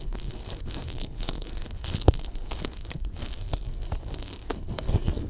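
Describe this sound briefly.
Fingers massaging the silicone ear of a homemade binaural microphone with lotion, giving a dense, irregular run of small wet crackles and clicks. The rubbing is directly on the microphone's ear, so it sounds very close.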